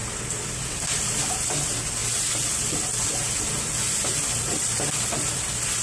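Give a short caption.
Diced onion sizzling in oil in a non-stick wok, with a steady hiss. A wooden spatula stirs it, giving scattered scrapes and knocks against the pan.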